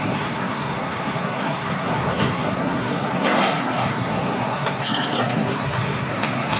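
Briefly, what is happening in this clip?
Busy street-food kitchen ambience: a steady low rumble with background voices, and scattered clinks of ceramic bowls and metal utensils being handled.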